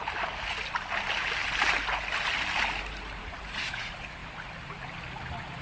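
Water splashing as it is scooped up by hand and thrown on the face, over the steady rush of a shallow river. The splashing is busiest in the first half, then the river's rush carries on alone.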